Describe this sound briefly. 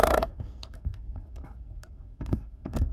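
Typing on a computer keyboard while entering code.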